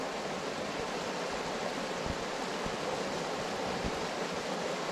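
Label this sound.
river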